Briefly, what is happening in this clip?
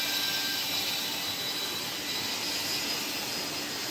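E-Chan ETC-86S double-end cutting and milling machine running.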